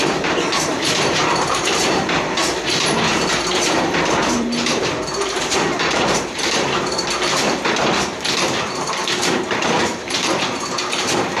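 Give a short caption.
Automatic carry bag printing machine running: a steady motor hum under a continuous run of sharp mechanical clacks from its moving printing mechanism.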